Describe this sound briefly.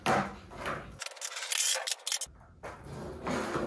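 Skateboard on a concrete floor: the tail pops, the board clatters and the wheels land hard again and again, with wheels rolling in between.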